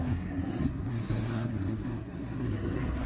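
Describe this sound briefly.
Car cabin noise while driving: a steady low engine and road rumble.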